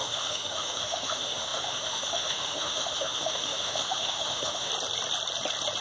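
Steady trickle and splash of water running into a backyard koi pond.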